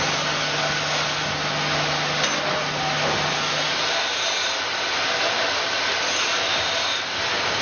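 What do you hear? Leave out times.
Metal padlock parts held against a spinning belt-driven grinding wheel: a steady rasping grind over an electric motor hum.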